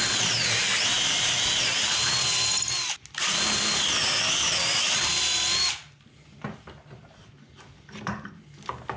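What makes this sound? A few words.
drill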